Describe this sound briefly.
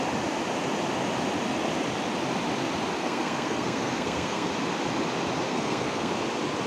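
Rushing white water of a fast, rocky river.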